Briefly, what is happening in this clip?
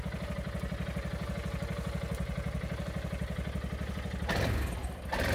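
KVN Yak 500 quad's engine idling steadily.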